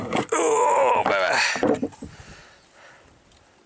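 A man's voice making a drawn-out exclamation of about two seconds, its pitch rising near the end, followed by quiet.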